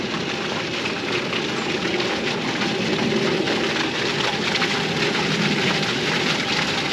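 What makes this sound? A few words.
fountain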